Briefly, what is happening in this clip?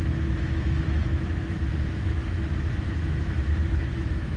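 Boeing 787-8 jet engines idling on the ground, heard as a steady low rumble inside the cabin with a few faint steady tones.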